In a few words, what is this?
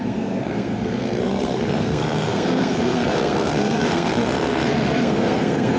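motorcycle race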